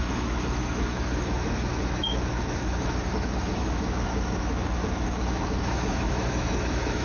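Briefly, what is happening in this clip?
Steady hiss and low hum of running aquarium equipment, with water moving in the tank.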